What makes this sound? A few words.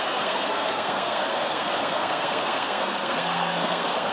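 waterfall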